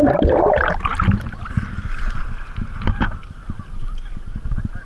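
Underwater bubbling and gurgling of a swimmer blowing air out through her nose and mouth, heard with the camera submerged and loudest in the first second. Then water sloshes around the camera as it breaks the surface, with a sharp knock about three seconds in.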